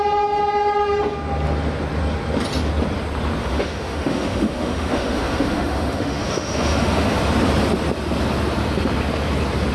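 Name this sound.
locomotive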